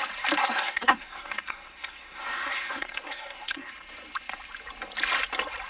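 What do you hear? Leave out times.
Water splashing and sloshing in irregular bursts as a hooked catfish thrashes at the surface on a hanging line.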